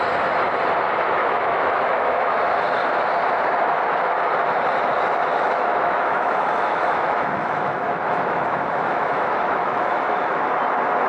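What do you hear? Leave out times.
Airbus A380's jet engines running, a loud steady roar with a faint whine.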